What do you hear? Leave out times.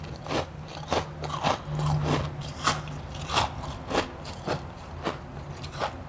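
Close-miked biting and chewing of packed shaved ice: a run of irregular crisp crunches.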